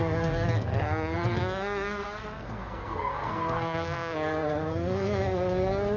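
Hyundai i20 WRC rally car's 1.6-litre turbocharged four-cylinder engine revving hard, its pitch climbing and dropping back several times as it shifts through the gears, with tyre noise as the car slides on the tarmac.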